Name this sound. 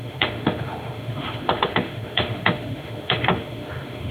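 clicks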